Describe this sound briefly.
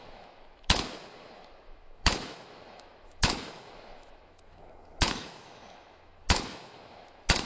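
American Tactical Omni AR-15 rifle fired semi-automatically.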